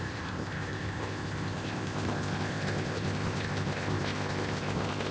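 Brown gravy simmering and bubbling around deer-meat burger patties, onions and mushrooms in a cast-iron skillet: a steady bubbling hiss, with a low steady hum beneath it.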